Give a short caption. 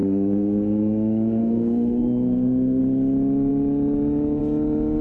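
Superbike engine accelerating.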